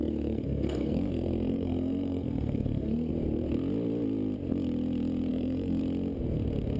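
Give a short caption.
Sport ATV's engine running hard at close range, its pitch climbing and dropping again and again as the rider works the throttle, with rattles and a few sharp knocks from the quad over rough ground.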